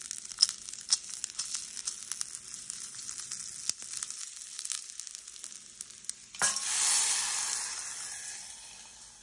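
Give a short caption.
A tempering of mustard seeds, dals and curry leaves sizzling and crackling in hot oil in a small pan.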